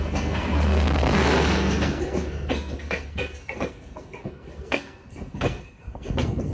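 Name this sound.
passing train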